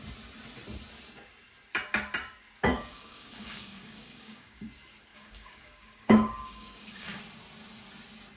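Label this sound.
pouring water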